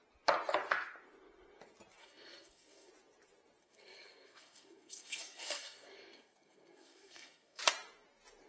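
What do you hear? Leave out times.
Packing material from a cardboard shipping box being handled and cleared away.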